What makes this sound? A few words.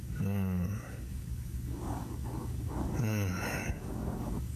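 male voice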